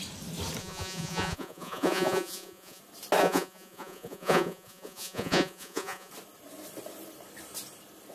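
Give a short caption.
Plastic syringe and plastic bowl handled while liquid is drawn up and squirted into the cells of a sealed lead-acid battery.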